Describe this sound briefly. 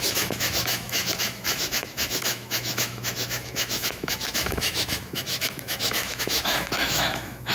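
A person breathing heavily close to the microphone while walking, with footsteps and the many small clicks, knocks and rubs of a handheld phone being carried.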